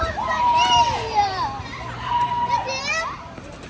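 A young child's high voice holding long sung notes, twice, each falling away at its end.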